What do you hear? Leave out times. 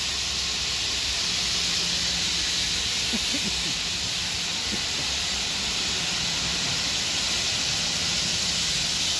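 Soybeans pouring steadily out of a gravity wagon's unloading chute through a steel grate into an elevator pit: an even rushing hiss, with a low steady hum underneath.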